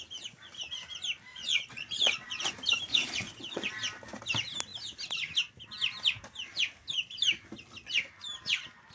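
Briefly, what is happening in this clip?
A brood of 20-day-old Silkie chicks peeping.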